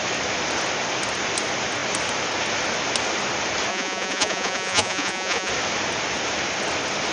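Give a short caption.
Steady rain falling.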